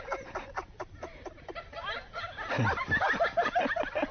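Hearty laughter. A few breathy snickers give way, after about two and a half seconds, to a quick string of falling 'ha-ha-ha' bursts.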